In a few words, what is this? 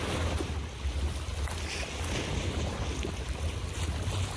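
waves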